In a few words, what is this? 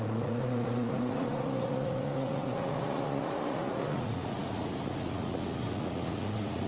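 motorboat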